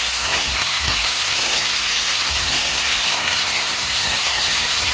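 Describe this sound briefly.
Chicken thighs sizzling steadily as they fry in oil in a nonstick pan.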